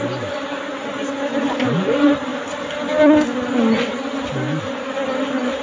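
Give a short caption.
Hum of a large colony of Asian honeybees (Apis cerana indica) swarming over an opened wall comb, a dense steady buzz with single bees passing close, their pitch sliding up and down.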